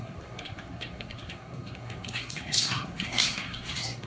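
Small dog crunching dry kibble and nudging a plastic treat-dispensing wobbler toy: a run of small crunches and clicks, with a few louder knocks about two and a half seconds in.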